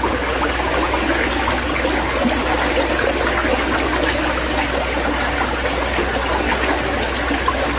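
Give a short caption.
Shallow stream running steadily over rocks, with scattered short clicks standing out here and there.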